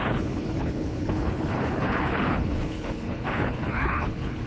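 Wind buffeting the microphone and water rushing and spraying under a wakeboard as it is towed at speed across a boat's wake, with a faint steady tone that may be the towboat's engine. About three and a half seconds in comes a short wavering, voice-like call.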